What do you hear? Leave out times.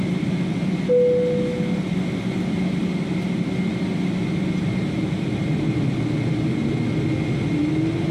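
Boeing 777-300ER's GE90-115B engines heard from inside the cabin, spooling up to takeoff thrust.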